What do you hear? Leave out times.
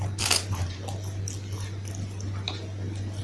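Close-up eating sounds of fried pakoda fritters being bitten and chewed by hand, with irregular crisp bites and wet mouth clicks.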